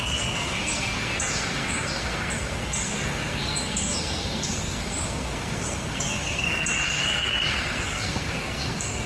Soundscapes > Nature
Field Recording. Woods in North Georgia, United States. Birds chattering. Woodpecker. Recorded on April 7th, 2025 with iPhone 11, version 16.2 using Voice Memos application. No additional devices used in recording, no microphones, mufflers, etc. No editing, No modifications, Pure sound, Pure nature. Low rumbling white noise, distant but feint ambiance of traffic--but doesn't really take away from the relaxing vibe of the grove.